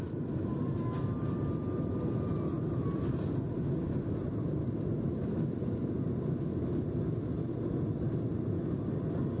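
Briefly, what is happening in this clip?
Cabin noise of a Boeing 767-200 heard from a window seat over the wing during landing: a steady, dense rumble of engines and airflow.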